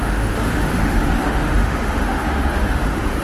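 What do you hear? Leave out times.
Street traffic.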